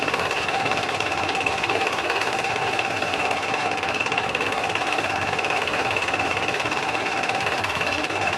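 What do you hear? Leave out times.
Film projector running: a steady mechanical whir with constant high-pitched tones that never change, as heard when old silent home-movie film is played back and recorded.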